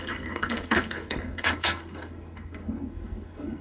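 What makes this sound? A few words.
bicycle engine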